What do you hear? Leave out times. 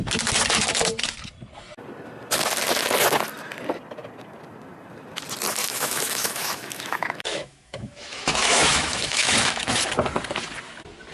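Car tyre rolling over and crushing objects on asphalt: several separate bursts of cracking and crunching, each starting and stopping abruptly.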